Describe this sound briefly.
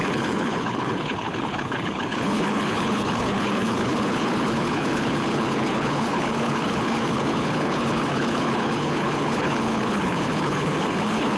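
Electric drivetrain of a 1/10 Tamiya Wild Willy 2 RC truck heard from its onboard camera: motor and gear whine rising and falling in pitch with the throttle over a steady rush of tyres on paving and gravel.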